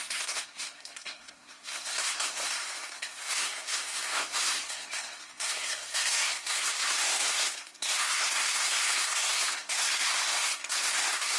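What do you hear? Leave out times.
Aluminium foil and baking paper crinkling and crackling in irregular bursts as they are folded and pressed by hand around a bulky bundle.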